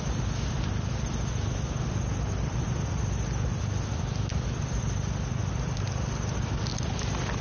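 Night insects trilling steadily in a high band over a low, even rumble, with a few sharp clicks about four and a half and six and a half seconds in.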